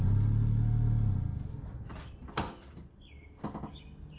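Electric fuel lift pump switched on, humming loudly for about a second and a half and then fading as it fills the new CAT fuel filter and adapter. A quieter, steady hum sets in near the end, with scattered clicks and knocks.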